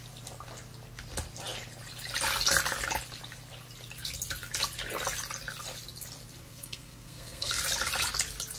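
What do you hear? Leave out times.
Close-miked ASMR sounds on a binaural microphone.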